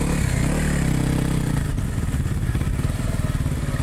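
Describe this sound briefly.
Dirt bike engine running hard on a trail, its revs rising and falling with the throttle.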